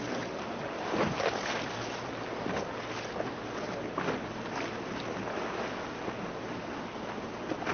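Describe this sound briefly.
Small boat's motor running under choppy waves and wind buffeting the microphone.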